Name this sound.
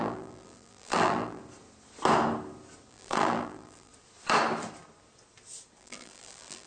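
froe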